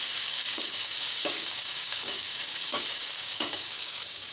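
Vegetables frying in a pan of oil and butter, a steady sizzle as they brown to a crust. Faint clicks come about every 0.7 s over the sizzle.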